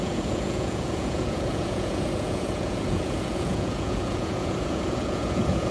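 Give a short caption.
Car engine idling steadily with a low rumble and hum.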